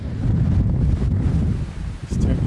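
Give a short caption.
Wind buffeting the camera microphone as a low rumble.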